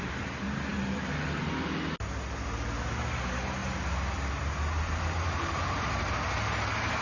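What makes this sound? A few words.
traffic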